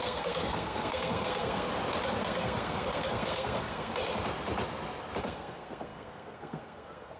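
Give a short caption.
Five-car electric limited express train passing close by.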